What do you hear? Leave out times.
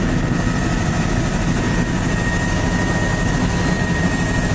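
Helicopter running steadily, heard from inside the cabin with the doors off: a dense, even rotor and engine noise with a steady high whine over it.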